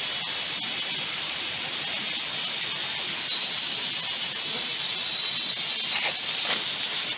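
Rainforest ambience: a steady high hiss that grows stronger about halfway through, with two sharp knocks near the end, then drops off abruptly.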